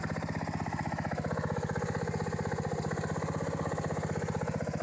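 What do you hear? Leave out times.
MTD B135 riding lawn tractor's engine running steadily at idle while the tractor stands still.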